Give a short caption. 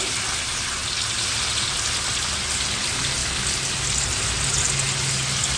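Beef rib-finger strips sizzling steadily in butter in a stainless steel frying pan. A few sharp clicks of metal tongs against the pan ring out as the pieces are turned.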